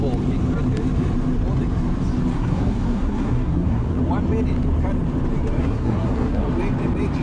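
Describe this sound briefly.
Steady low rumble of a moving car's engine and tyres, heard inside the cabin, with faint voices talking over it.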